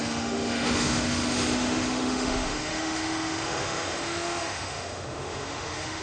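Car engine revving hard as the car accelerates away, its pitch climbing, dipping sharply about four and a half seconds in, then rising again. A rushing noise runs under it.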